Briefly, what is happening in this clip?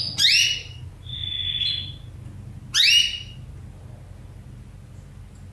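Canary calling.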